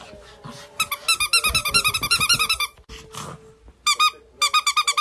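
Rubber squeaky dog toy squeezed rapidly over and over: two fast runs of short high squeaks, about seven or eight a second, the second run starting about two-thirds of the way in.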